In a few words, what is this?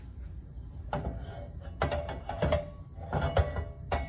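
wok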